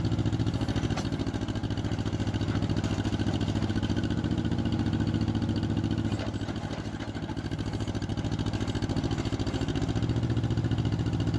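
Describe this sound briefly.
John Deere MC crawler tractor's two-cylinder engine starting: it fires at once.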